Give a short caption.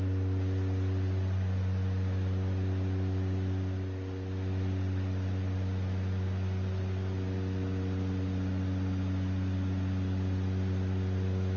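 Propeller aircraft's engines droning steadily, heard inside the cabin: a loud low hum with several pitched overtones that drift slightly against each other.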